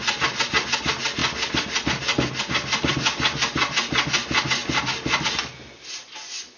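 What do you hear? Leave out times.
Metal hand plane scraping along the edge of a wooden frame.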